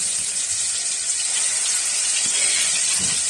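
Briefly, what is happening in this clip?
Pounded chilli, belacan, shallot and garlic paste frying in hot oil in a wok.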